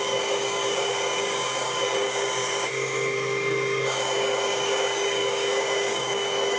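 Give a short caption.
Metal lathe drilling into a metal bar with a large twist drill.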